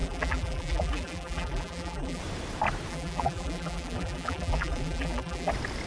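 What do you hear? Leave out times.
Small waves slapping against the hull of a small boat.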